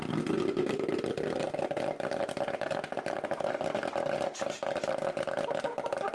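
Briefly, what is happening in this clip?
Popcorn popping fast in a covered steel pot with a glass lid: a dense, irregular crackle of sharp pops over a steady rush.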